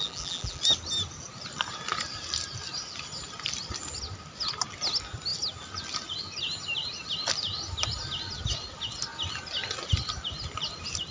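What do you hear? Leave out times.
Many small birds chirping rapidly and continuously in the background, with occasional soft thumps and a sharp knock or two from wet mud being dug and handled by hand.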